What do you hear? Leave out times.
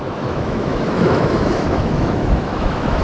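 Sea surf breaking and washing over shore rocks, a steady rushing wash, with wind buffeting the microphone.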